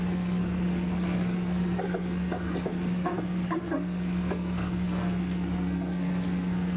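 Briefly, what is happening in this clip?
A steady low drone of constant pitch over a wash of wind and water noise.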